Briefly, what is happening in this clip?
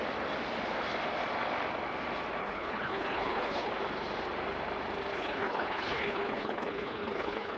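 Airbus A380's four Rolls-Royce Trent 900 turbofans spooling up for takeoff: a loud, steady jet rush with an engine tone rising slowly in pitch as thrust builds and the airliner starts its takeoff roll.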